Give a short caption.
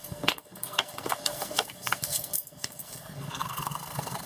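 Pine boards being handled on a wooden workbench: irregular knocks and clatters as the boards are shifted, set down and tapped against one another.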